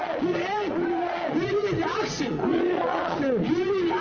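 A man shouting slogans through a megaphone over a crowd, in short, high, rising-and-falling shouts about two a second.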